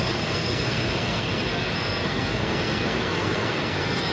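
Light aircraft's piston engine and propeller running steadily, a Cessna 172 on the ramp.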